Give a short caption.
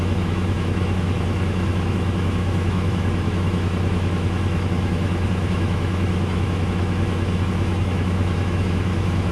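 Mercedes-Benz OM 936 six-cylinder turbo diesel of a Citaro C2 LE city bus idling steadily with the bus at a standstill, a rough, rattly idle.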